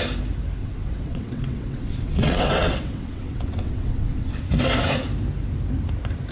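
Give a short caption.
Cotton embroidery thread being drawn through 14-count cross-stitch fabric.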